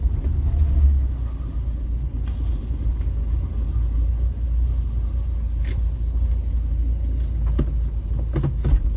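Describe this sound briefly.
Vauxhall Viva HC on the move, heard from inside the cabin: a steady low engine and road rumble with the engine note rising and falling.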